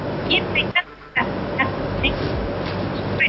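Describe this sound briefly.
A voice breaking up over a failing video-call connection: scattered short, high chirping fragments instead of words.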